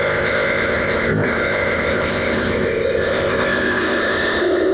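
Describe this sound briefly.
Super 3 race car's V8 engine at racing speed, heard from inside the cabin.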